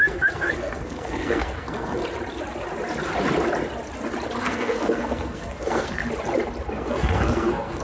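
Sea floodwater sloshing and splashing unevenly.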